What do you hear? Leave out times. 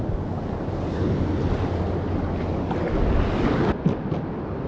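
Breaking surf washing in, with wind on the microphone.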